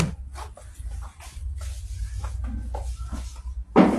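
A man's brief 'eh?' at the start, then quiet room noise: faint scattered voices in the room over a steady low hum.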